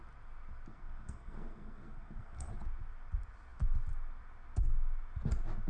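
Scattered clicks of a computer mouse and keyboard as a spreadsheet formula is finished and entered, over a faint steady hiss. A few dull low thumps come in the second half.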